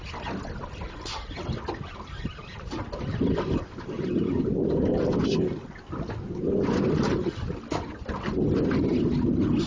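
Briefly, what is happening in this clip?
Wind buffeting the microphone over water slapping against a small boat's hull, rising and falling in gusty surges, with scattered short knocks.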